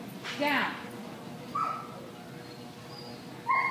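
Dog giving three short, high-pitched yips or whines, the last one the loudest.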